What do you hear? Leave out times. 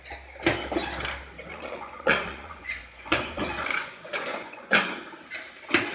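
Automatic welded wire mesh machine running.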